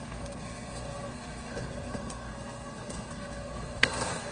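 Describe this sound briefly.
Stovetop cooking: a steady hiss from pots on the stove.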